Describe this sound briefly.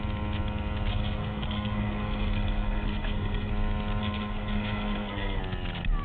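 Side-by-side UTV's engine, heard faintly and muffled as a steady hum.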